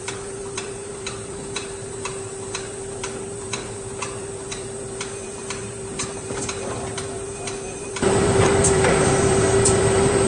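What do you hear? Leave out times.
Industrial bread-line machinery running.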